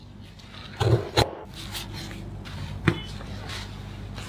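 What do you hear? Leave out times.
Food-preparation handling sounds: a string of sharp taps, clicks and short scrapes over a low steady hum.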